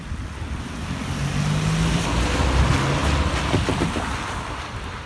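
A car drives past over the level crossing. Its tyre and engine noise swells to a peak about two and a half to three and a half seconds in, then fades.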